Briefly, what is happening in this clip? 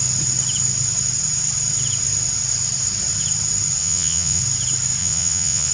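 Steady high-pitched insect chorus from the forest.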